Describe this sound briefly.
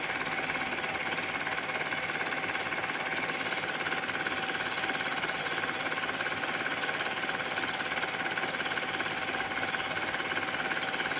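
Home-movie film projector running with a steady, even mechanical clatter and a faint hum.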